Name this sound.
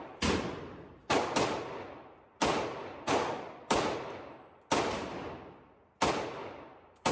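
pistol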